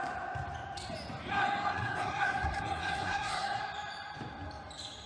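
A basketball being dribbled on a gym floor: repeated dull bounces, echoing in a large hall. Over it, voices shout in long held calls that fade near the end.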